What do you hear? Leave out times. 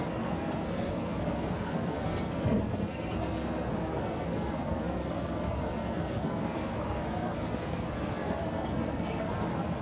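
Steady engine drone and tyre noise heard inside a tour coach cruising at motorway speed.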